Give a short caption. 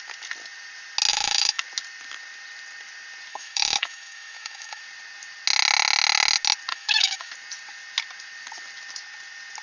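Crib parts and hand tools being handled during reassembly.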